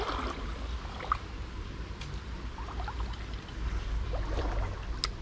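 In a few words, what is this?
wading water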